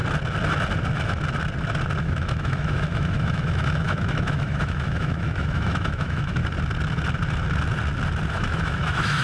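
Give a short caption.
Wind rushing over a helmet-mounted camera's microphone in skydiving freefall: a loud, steady rush with low buffeting.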